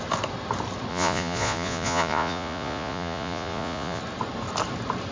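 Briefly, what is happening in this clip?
Rotary pizza cutter being run through a pizza on a foil-lined metal pan: irregular sharp metallic clicks and knocks as the wheel and handle strike the foil and pan.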